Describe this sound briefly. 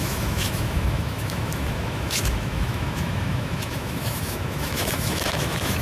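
Common brushtail possum rummaging in plastic shopping bags and a foil food wrapper.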